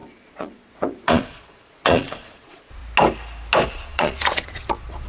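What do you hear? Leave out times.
A wooden mallet striking a chisel to cut a mortise into a round log post.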